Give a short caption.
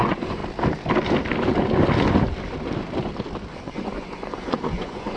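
A vehicle travelling over a rough track, with many knocks and rattles over a steady running noise.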